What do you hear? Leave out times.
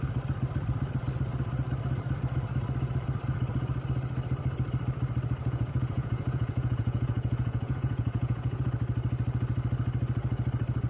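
Engine of a moving vehicle running steadily, a low even drone throughout.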